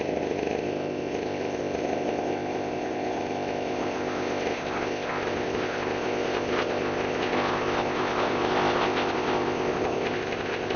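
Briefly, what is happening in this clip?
Racing kart's small engine heard from on board, revving up to a high steady pitch.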